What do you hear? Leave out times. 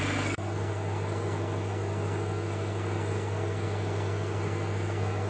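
Lister four-cylinder diesel generator set running steadily, a constant low engine drone.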